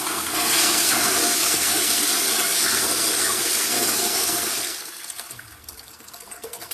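Wall-hung Royal Doulton toilet pan flushing from a high-level concealed cistern. The flush is powerful and very loud: it starts abruptly with a rush of water for about five seconds, then dies down to quieter running water in the bowl.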